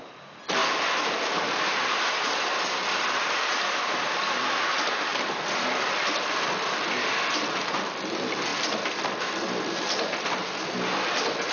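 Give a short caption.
Pillow-type flow-wrap packaging machine running while it wraps adhesive tape rolls: a loud, steady mechanical rush with scattered light clicks.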